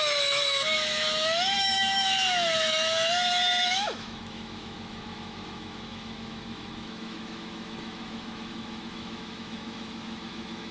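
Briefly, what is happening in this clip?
Dremel rotary tool grinding out a gauge hole in an aluminium panel.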